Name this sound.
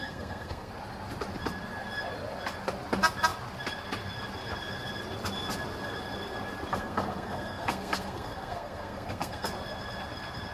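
miniature train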